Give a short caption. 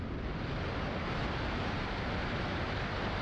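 CFMOTO CFORCE 625 ATV's single-cylinder engine running at speed under heavy wind noise on the microphone.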